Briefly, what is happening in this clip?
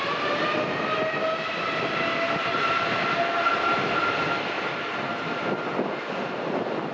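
Jet airliner engines: a loud, steady rush with a low hum.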